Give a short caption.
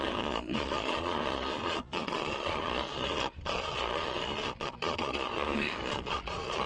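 Hand-cranked ice auger drilling into lake ice: its blades scrape steadily as the handle is turned, with a few brief breaks.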